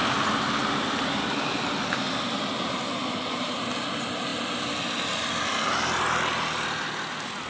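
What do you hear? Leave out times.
Road traffic: a bus's engine and tyre noise slowly fading as it drives away.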